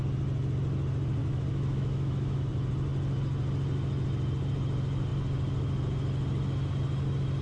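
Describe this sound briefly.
Helicopter engine and rotors droning steadily, heard from inside the cabin: a strong, even low hum with a faint high whine that drifts slowly in pitch.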